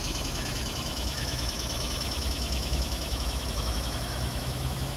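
Muscovy ducklings peeping faintly and briefly over a steady low rumble and a high steady hiss.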